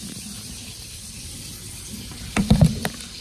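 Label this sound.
room tone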